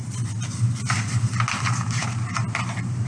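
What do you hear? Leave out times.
A page of a hardcover picture book being turned.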